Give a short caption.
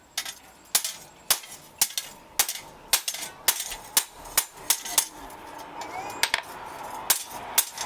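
Hand hammer striking a hot steel strip cut from a motorcycle disc brake rotor on an anvil.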